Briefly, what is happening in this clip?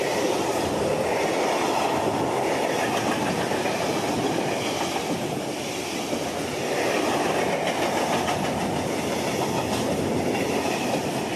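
Freight train hauled by an SNCB class 13 electric locomotive passing close by, its flat wagons loaded with steel beams rumbling and clattering steadily over the rails.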